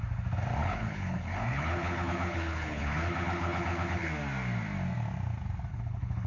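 Honda Winner 150 single-cylinder engine running through an aftermarket Z1000-style muffler with a car-type resonator chamber, set up for a deep, warm note. It idles, is revved up about half a second in, held high with a brief dip, then drops back to idle near the end.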